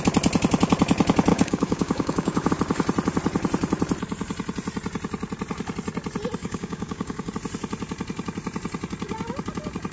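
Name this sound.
diesel engine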